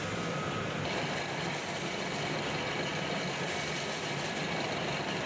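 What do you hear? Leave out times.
XGJ560 ring-die sawdust pellet mills running under load: a loud, steady mechanical din with several steady whining tones.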